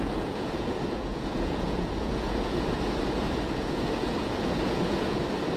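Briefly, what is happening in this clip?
Heavy rain on a car's windscreen and roof, heard from inside the cabin as a steady rushing hiss, mixed with tyre noise on the wet road.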